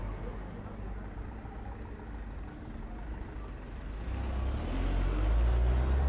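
Street traffic with a vehicle engine running close by: a small box truck's engine hum grows louder about four and a half seconds in, rising slightly in pitch, over a passing car.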